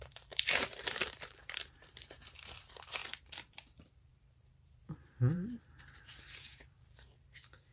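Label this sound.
foil wrapper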